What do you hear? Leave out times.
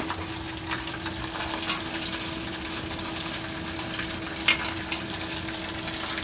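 Water running from a kitchen tap as a tray is washed with a sponge, with a few sharp clinks of dishes and pans over a steady low hum.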